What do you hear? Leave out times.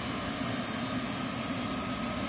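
Bell 206B-3 JetRanger helicopters' turbine engines running on the ground with rotors turning: a steady high turbine whine over a lower hum.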